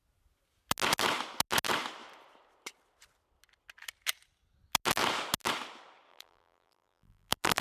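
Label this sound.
pistol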